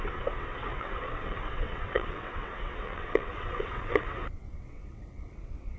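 Steady hiss and low rumble from an outdoor CCTV camera's microphone at night, with a few short sharp chirps. The sound drops abruptly to a quieter, duller hiss about four and a half seconds in, where the recording is cut.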